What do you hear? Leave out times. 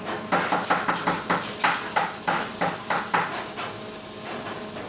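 Steady machine hiss with a faint high whine from a flatbed screen printing machine.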